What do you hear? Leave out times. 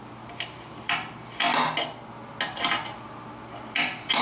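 Irregular metallic clicks and clinks of a screwdriver driving and seating screws on an oil-burner blower's housing and wiring connections, with several louder sharp taps among the lighter ticks.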